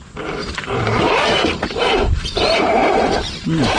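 A 1/10-scale SCX10-based RC crawler's 2300 kV brushless motor and three-speed gearbox whirring under throttle, the pitch swinging up and down as the load changes.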